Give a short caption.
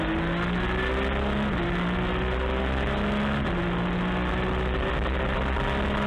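Porsche 991 GT3 Cup's 4.0-litre flat-six on straight exhaust pipes, heard from inside the cabin, pulling hard: the revs climb in repeated rising sweeps, each cut off by a quick upshift.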